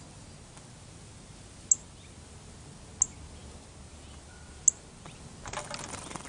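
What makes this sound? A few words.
bird bathing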